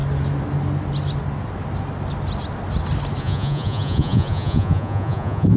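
Fledgling barn swallows giving begging calls: scattered high chirps, then a rapid run of calls from about two and a half to four and a half seconds in, with wide-open gapes and fluttering wings. A steady low hum runs underneath, and a single low thump comes near the end.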